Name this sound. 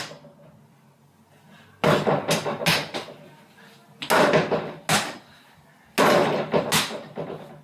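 mini basketball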